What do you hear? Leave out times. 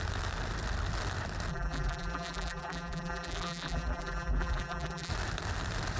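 Heavy rain on a moving car's roof and windshield, many drops ticking individually over a steady hiss, with a low rumble from the car and its tyres on the wet road.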